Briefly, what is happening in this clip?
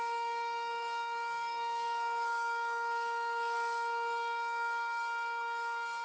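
8-port GCS Model 5 outdoor warning siren sounding a steady tone during a test. Its pitch holds constant while its loudness swells and dips slightly.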